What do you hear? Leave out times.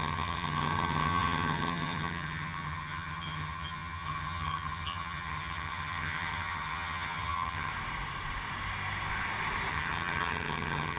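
Steady wind and road rush on a bicycle-mounted camera riding along a road, with motor traffic passing.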